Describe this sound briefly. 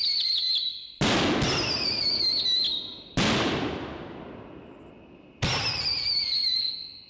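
Fox Fireworks Sonic 5-inch whistling canister shells going off in quick succession.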